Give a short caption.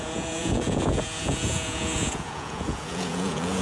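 Small Kawasaki two-stroke motocross bike being ridden around a dirt track, its engine note climbing again and again as it accelerates and shifts up through the gears.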